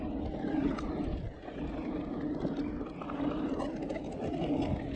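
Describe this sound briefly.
Riding noise of a Giant Reign E+ e-mountain bike descending a dirt forest trail: wind rumbling on the camera microphone and knobby tyres rolling and rattling over the dirt, with a steady low hum underneath.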